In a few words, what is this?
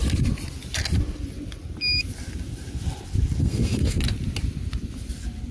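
metal detector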